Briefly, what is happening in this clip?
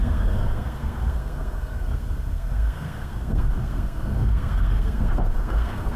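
Land Rover Discovery 4 crawling over deep ruts at walking pace, heard from inside the cabin: a low engine rumble with scattered knocks and thumps from the body and suspension.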